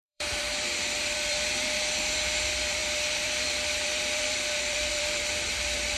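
A motor-driven blower running steadily, a whooshing noise with a faint steady hum. It starts after a short silence under half a second in.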